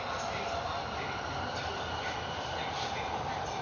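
Steady running noise inside a Bangkok Purple Line metro car moving along the elevated track, an even rumble and hum with faint clicks from the wheels.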